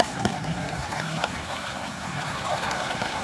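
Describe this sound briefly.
Small waves lapping and trickling against the stony edge of a lake, a faint, steady wash of water with a few light clicks.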